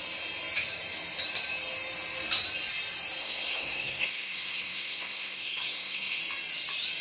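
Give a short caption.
Small toy coaxial RC helicopter's electric motors whining, the pitch rising and falling as the throttle changes.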